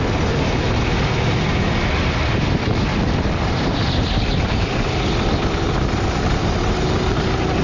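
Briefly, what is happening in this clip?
Sodi gasoline kart's engine running steadily as the kart is driven around the track, heard from on board. Its pitch drifts slightly up and down.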